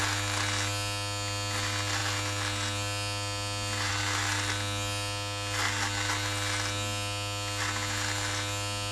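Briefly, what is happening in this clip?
Electric body-hair trimmer buzzing steadily as it is run through a beard in short repeated passes.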